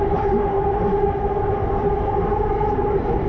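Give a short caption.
Bangalore Namma Metro train running: a steady rumble with an electric motor whine that slowly falls in pitch.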